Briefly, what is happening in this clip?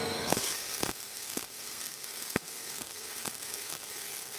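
Electric arc welding on steel trailer-frame tubing: the arc crackles and hisses in several separate welding runs, each starting and stopping abruptly.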